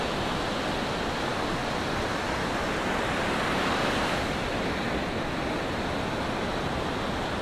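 Ocean surf: a steady wash of breaking waves, with one wave swelling louder about two and a half to three and a half seconds in.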